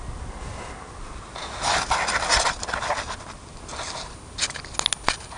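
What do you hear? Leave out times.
Handling noise: scraping and rustling against the microphone.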